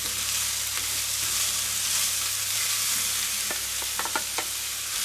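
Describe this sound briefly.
Chopped vegetables and chicken sizzling in a hot frying pan while a wooden spatula stirs them.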